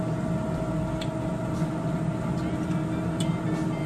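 Steady loud drone of a commercial restaurant kitchen's running equipment around a lit gas range, with a fixed hum and a low rumble. A few light clinks of a fork and spoon on a china plate come about a second in and again past three seconds.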